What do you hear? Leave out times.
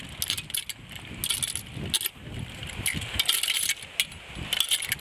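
Clam shells clinking and clattering as they are pushed off a plate into a metal pot of curry.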